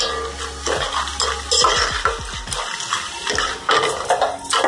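Dried kavalu peel strips deep-frying in hot oil, sizzling as they puff up, while a slotted steel spatula stirs them, clinking and scraping against the metal pot again and again.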